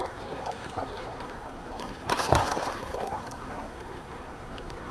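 River water gurgling softly, with one brief splash about two and a half seconds in as a hooked brown trout thrashes at the surface while being drawn to the net.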